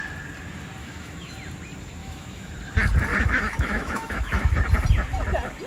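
Farmyard waterfowl honking and quacking in a noisy, overlapping chorus that breaks in about two and a half seconds in. A run of repeated high calls follows near the end.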